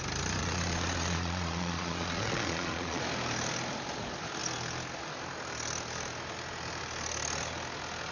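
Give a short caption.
Mahindra 585 DI tractor's diesel engine running steadily.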